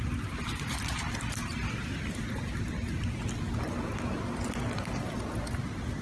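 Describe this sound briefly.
Steady rain falling on wet leaves and ground, with scattered single drops tapping sharply close by.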